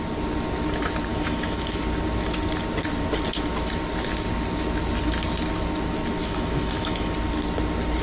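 Sticky slime being kneaded and stretched by hand, giving scattered small wet clicks and pops, one louder about three seconds in, over a steady low room hum.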